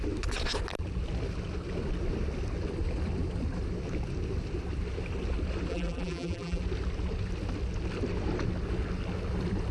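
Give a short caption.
Small waves lapping and gurgling against jetty rocks, with low wind rumble on the microphone.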